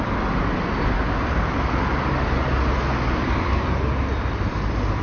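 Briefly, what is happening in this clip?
City street traffic: cars and motorbikes driving past on a busy avenue.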